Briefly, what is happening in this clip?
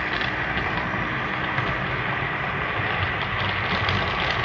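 Model railway train running on the layout: a steady electric-motor whine over the rumble of small wheels rolling on the rails.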